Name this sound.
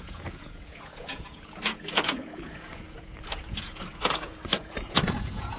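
boat gear handling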